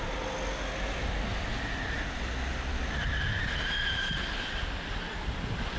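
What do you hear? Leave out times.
Road traffic passing on a city street.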